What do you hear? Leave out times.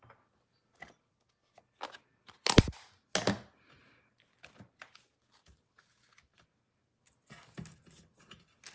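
Cardstock and small craft tools being handled on a work mat.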